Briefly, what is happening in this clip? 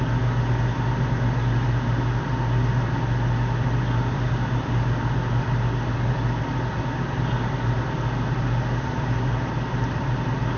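A loud, steady low drone with hiss over it, unchanging throughout.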